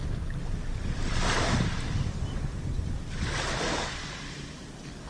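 Small waves washing in twice, a couple of seconds apart, over a steady low rumble of wind on the microphone.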